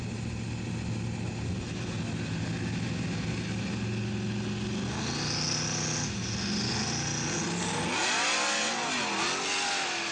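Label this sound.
race car engine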